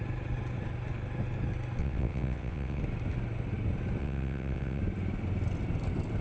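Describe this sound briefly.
Motorcycle engine running steadily while riding along a road, a constant low engine hum under a haze of wind and road noise.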